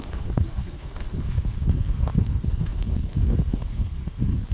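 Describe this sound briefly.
Footsteps of a person walking along a dirt path, an irregular run of soft thuds over a low rumble.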